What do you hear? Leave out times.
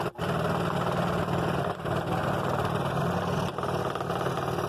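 Scroll saw running, its blade cutting through a double stack of half-inch aspen and walnut: a steady buzzing hum with the rasp of the cut. It breaks off briefly a few times.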